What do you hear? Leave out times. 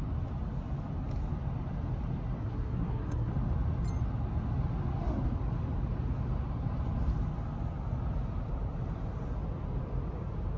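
Steady low rumble of road and tyre noise heard inside the cabin of a moving car.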